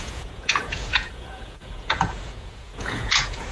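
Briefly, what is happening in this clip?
Computer mouse clicking: about eight short, sharp clicks at irregular intervals.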